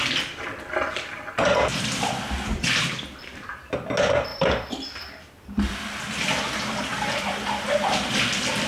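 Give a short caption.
Kitchen tap running into a stainless steel sink while glasses are washed by hand, with glass clinking and knocking.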